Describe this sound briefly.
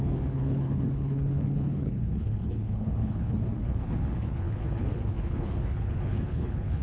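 Open-cockpit vintage race car's engine running at moderate revs as the car slows from about 55 to 20 mph, heard from the cockpit with steady wind and road noise.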